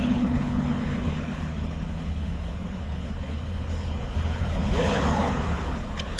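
Street traffic: a steady low engine rumble, with a vehicle passing close by about five seconds in. A few sharp clicks sound just after it.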